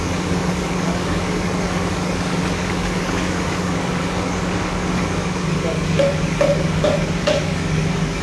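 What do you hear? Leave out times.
Diesel-fired bhatti burner running with a steady roar and the constant hum of its blower, under the bubbling of a large pan of hot frying oil as coated peanuts are tipped in.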